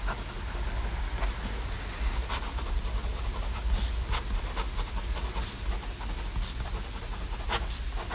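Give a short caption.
Pilot Custom 823 fountain pen with a medium nib writing on 90 gsm Rhodia paper: soft nib scratching with scattered light ticks as strokes start and lift, over a steady low hum.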